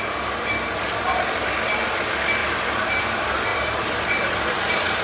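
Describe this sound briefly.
EMD E8 diesel locomotives in Pennsylvania Railroad paint approaching and passing with their passenger train, the engine and wheel-on-rail noise slowly growing louder.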